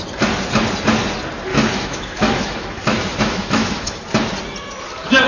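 A basketball being dribbled on a hardwood arena floor, one bounce about every two-thirds of a second, over the murmur of the crowd. Near the end the crowd noise grows louder.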